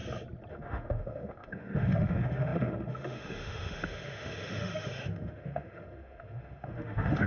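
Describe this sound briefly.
A scuba diver breathing through a regulator underwater.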